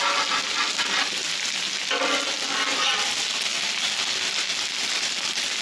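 Hash browns and potato cakes sizzling on a hot Blackstone flat-top griddle: a steady frying hiss, with metal utensils clicking and scraping on the steel now and then and a couple of louder scrapes about two and a half seconds in.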